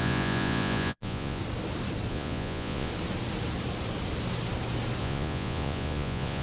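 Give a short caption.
Case IH Axial-Flow combine's turbocharged diesel engine and threshing machinery running steadily as a loud, even drone with a low hum.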